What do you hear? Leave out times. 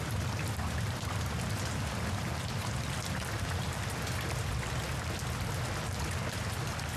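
Steady rain falling, with many separate drop hits heard as small ticks over an even hiss and a low rumble.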